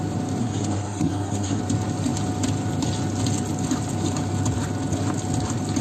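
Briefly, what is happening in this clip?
Wire balloon whisk beating thick cake batter by hand in a glass bowl: an irregular patter of light taps and clicks as the wires strike the bowl and churn the batter.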